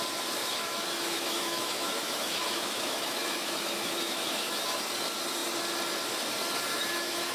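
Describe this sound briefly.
Antique circular sawmill running, its large blade cutting a log on the carriage in a steady mechanical din.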